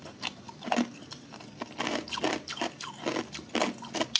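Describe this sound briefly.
Crushed clear ice being bitten off a frozen clump and chewed.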